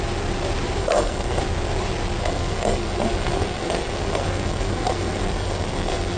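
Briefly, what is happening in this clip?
Boxer dog chewing a raw fish: irregular soft clicks of teeth and mouth.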